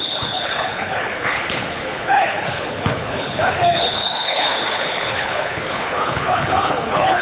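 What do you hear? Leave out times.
Volleyball being played in an echoing gymnasium: the ball being struck and hitting the floor, sneakers squeaking on the hardwood court, and players and spectators calling and chatting. Short high squeaks come several times.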